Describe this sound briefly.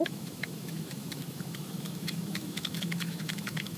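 Hens pecking cracked corn off a concrete slab, their beaks tapping in quick clicks.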